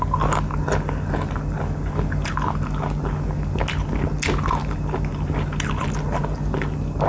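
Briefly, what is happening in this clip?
Close-miked biting and chewing of firm, sour green mango, with sharp crisp crunches scattered throughout over a steady low hum.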